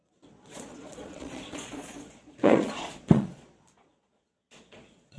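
Rinsed, sliced bitter gourd (ampalaya) being tipped into and handled in a glass bowl: a rustle of wet slices, then two loud knocks about two and a half seconds in, and a few softer taps near the end.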